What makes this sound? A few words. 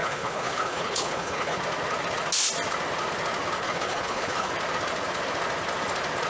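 diesel locomotive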